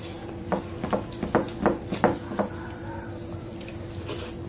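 Close-up eating sounds as rice and dal are mixed by hand and eaten: a run of about six short, wet clicks over two seconds, with a faint steady hum underneath.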